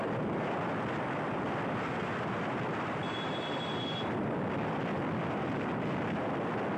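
Steady rush of wind on the microphone and road and traffic noise from a vehicle moving through city traffic. A brief faint high-pitched beep sounds about two and a half seconds in.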